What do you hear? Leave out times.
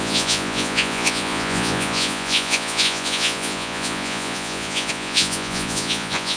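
Steady rain falling.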